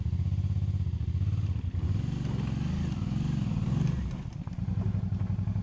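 Twin-cylinder adventure motorcycle engine running and revving up and down as the bike is walked under power over a rocky culvert washout.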